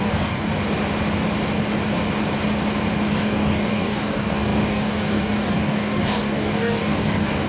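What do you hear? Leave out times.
Inside a NABI 40-foot transit bus with a Cummins ISL9 diesel engine, heard from the passenger cabin as the bus runs steadily, with an even hum held at one pitch throughout.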